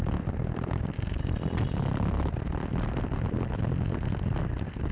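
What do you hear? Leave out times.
Engine and road noise of a vehicle moving through traffic, heard from on board as a steady, dense rumble.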